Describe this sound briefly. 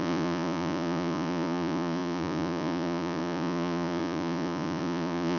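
Large lathe running steadily, a big metal flange spinning in its chuck for facing: a constant machine hum with a steady low tone over an even wash of motor and gearbox noise.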